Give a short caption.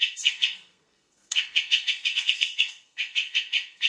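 Caged cucak jenggot (grey-cheeked bulbul) singing a lot.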